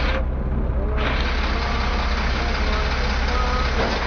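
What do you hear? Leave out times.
Crane engine running loud and steady, heard from inside the operator's cab, with a deep hum and a dense rattling clatter.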